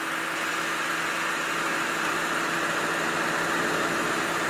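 A vehicle engine idling steadily: a constant low hum with an even hiss over it.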